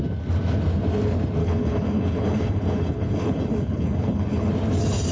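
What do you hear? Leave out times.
Streetcar running along its track, heard from an open side window with wind on the microphone.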